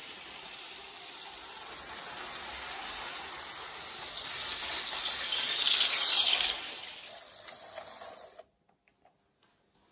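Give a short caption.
LEGO 12-volt train running on its plastic track.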